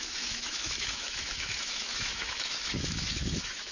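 Mountain bike riding over a muddy, rutted dirt track: a steady rush of tyre and wind noise with small rattles and knocks from the bike, and a louder low rumble for about half a second about three seconds in.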